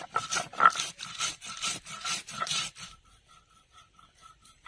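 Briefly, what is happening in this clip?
Stone grinding slab and stone roller (shil-nora) crushing dry whole cumin, coriander seeds and bay leaves.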